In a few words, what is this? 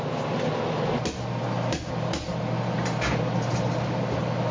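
staple gun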